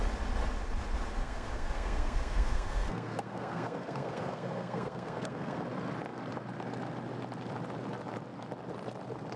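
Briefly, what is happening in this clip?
Hyundai Terracan 4x4 driving uphill: a steady deep rumble of engine and tyres with wind noise.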